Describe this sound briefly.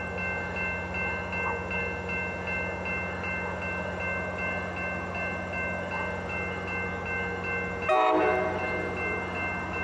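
Railroad crossing bell ringing steadily over the low rumble of an approaching diesel locomotive.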